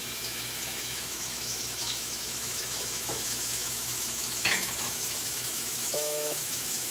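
Food frying in a pan on the stove, a steady sizzling hiss, with a single knock about four and a half seconds in.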